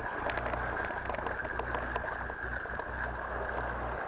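Sea washing against rocks with wind buffeting the microphone, and the steady high whir of a spinning reel being wound in, which stops shortly before the end.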